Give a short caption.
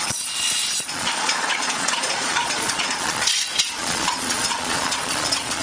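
A steel sword blade ground against a spinning grinding wheel.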